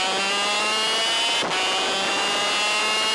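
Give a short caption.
Onboard sound of a superkart's DEA 250cc two-stroke engine at racing speed, its pitch climbing hard several times and dropping off sharply between climbs as the kart shifts and lifts for corners.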